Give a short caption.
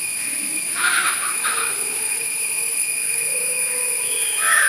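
Crow cawing.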